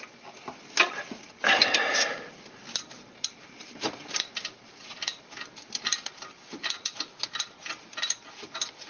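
Socket ratchet on an extension bar working an alternator mounting bolt loose: irregular metallic clicks and clinks, with a denser, louder run of clicking about one and a half seconds in.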